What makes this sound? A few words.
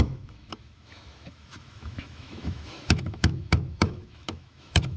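hammer and chisel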